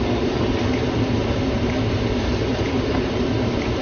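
A steady low mechanical whir, with a few faint light ticks near the end as a wooden spoon stirs a stainless steel pot.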